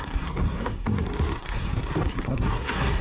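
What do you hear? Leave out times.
Yacht sheet winch being worked after a tack, its ratchet pawls clicking in quick runs, over a steady low wind rumble on the microphone.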